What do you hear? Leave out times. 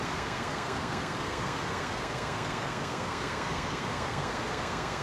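Heavy rain falling hard on garden foliage and roofs, a steady, unbroken hiss.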